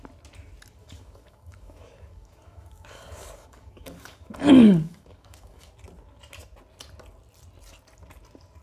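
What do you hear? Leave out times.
Close-miked chewing and mouth noises of people eating mutton biryani by hand: many small wet smacks and clicks.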